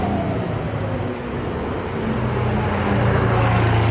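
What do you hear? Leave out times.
Motor vehicles passing along a street.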